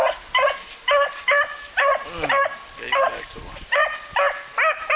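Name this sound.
beagle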